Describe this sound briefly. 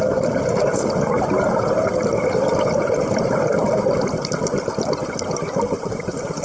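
Scuba diver breathing through a regulator underwater.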